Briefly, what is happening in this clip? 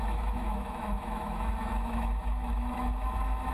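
Chang Jiang 750 motorcycle's side-valve flat-twin engine running under way as it is ridden, its note rising and falling a little with the throttle. There is steady wind rumble on the microphone.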